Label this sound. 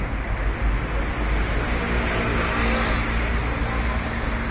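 road traffic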